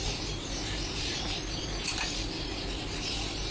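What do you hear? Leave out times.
Metal spoon spreading thick yogurt around a glass bowl: a soft continuous scraping.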